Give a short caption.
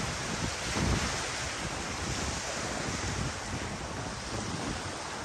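Small waves breaking and washing over a rocky, sandy shoreline, with gusty wind buffeting the microphone.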